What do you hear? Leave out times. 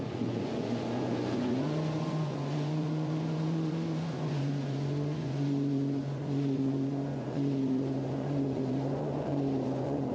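Mercury Pro XS FourStroke outboard on a bass boat running at speed, with wind and the hull slapping across wakes.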